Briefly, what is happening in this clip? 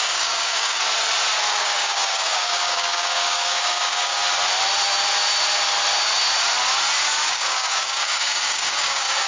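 Small gas-powered engine of a CEN RC truck running at high revs, heard close up from on board the truck. Its buzz rises and falls again and again as the throttle is worked.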